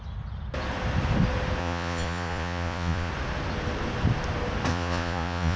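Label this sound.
street traffic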